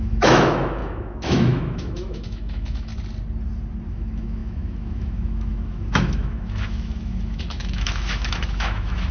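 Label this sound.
gunshot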